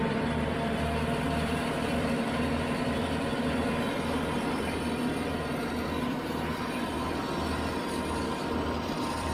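Kioti RX7320 tractor's diesel engine running steadily under load, pulling a flexwing rotary cutter through thick grass, with a low pulsing about twice a second under the drone.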